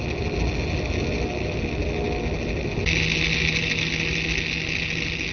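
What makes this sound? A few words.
toy train motor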